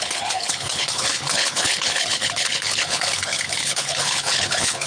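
A vehicle engine idling as a steady low hum, starting about a second in, under many sharp crackles and clicks.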